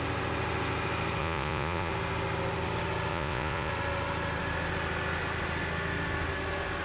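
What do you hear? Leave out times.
Tractor engine running steadily under load while a Schuitemaker Rapide 135 self-loading forage wagon unloads grass.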